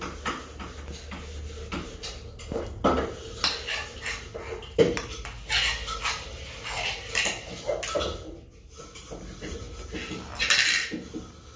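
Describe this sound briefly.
Metal spoon clinking and scraping in a black kadai (wok) as a toddler stirs it, with the pan knocking about.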